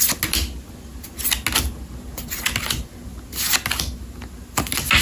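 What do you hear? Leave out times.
Trading cards handled by hand: faint irregular clicks and slides as cards are flipped one behind another through a small stack.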